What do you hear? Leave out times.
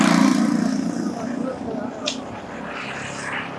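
A road vehicle passing close by.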